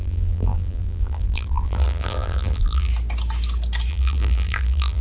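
Gum being chewed close to the microphone: irregular wet smacks and clicks, sparse at first and busier from about one and a half seconds in, over a steady low hum.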